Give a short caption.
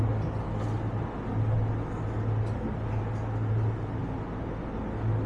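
Supermarket ambience: a steady low hum with a rushing background noise, the low hum swelling and fading a few times.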